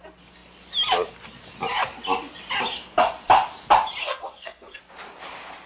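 An animal giving a rapid series of short, loud squeals and shrieks, starting about a second in and fading after about three and a half seconds.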